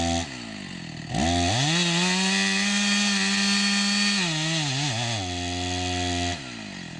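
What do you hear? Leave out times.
Two-stroke chainsaw revving to full throttle and cutting wood, its pitch sagging briefly under load several times.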